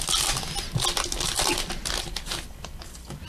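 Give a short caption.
A baseball card pack's wrapper being torn open and crinkled.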